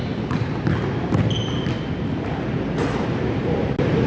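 A basketball dribbled on a hardwood gym floor, with irregular bounces and short sneaker squeaks over a steady gym background.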